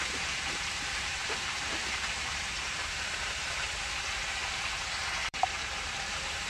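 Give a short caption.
Red amaranth leaves (lal shak) sizzling steadily as they fry in oil in a karahi.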